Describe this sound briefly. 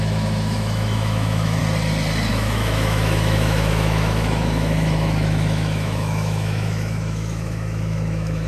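John Deere 318 garden tractor's air-cooled Onan two-cylinder engine running steadily under load, driving a front-mounted snowblower through heavy wet snow.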